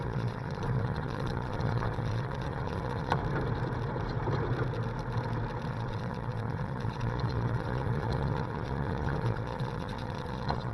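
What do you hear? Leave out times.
Polaris RZR side-by-side driving on a gravel dirt road: a steady low engine and drivetrain drone, with tyre and gravel noise and occasional clicks and knocks from stones and rattles.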